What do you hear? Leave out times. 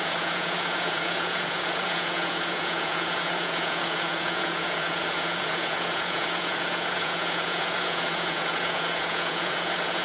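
Low-powered countertop blender with a flat blade running steadily, puréeing a tahini dressing with ginger, with a steady hum under the noise.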